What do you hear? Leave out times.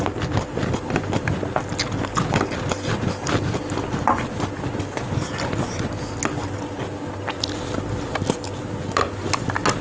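Close-miked eating sounds: chewing and lip-smacking, with irregular sharp mouth clicks throughout over a faint steady hum.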